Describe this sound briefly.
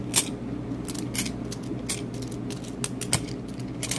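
Silver dimes clicking and clinking against each other in light, irregular taps as they are picked through and handled one by one, over a faint steady low hum.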